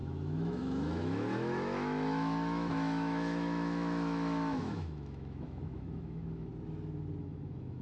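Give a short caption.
Cammed LS V8 in a Chevrolet Silverado, heard from inside the cab. It runs steadily at low speed.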